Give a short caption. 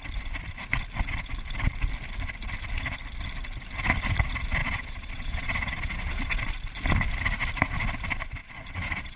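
Mountain bike riding fast down a gravel forest trail: tyres rolling and crunching on the loose surface, with frequent knocks and rattles from the bike over bumps and wind rushing over the microphone.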